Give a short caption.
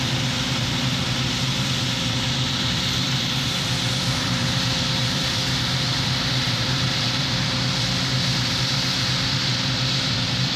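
Combine harvester running steadily while harvesting: a constant engine hum under the broad rush of the threshing machinery.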